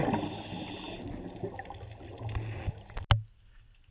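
Water bubbling and gurgling, heavy at first and slowly fading, cut off by a sharp click a little over three seconds in, after which it is much quieter.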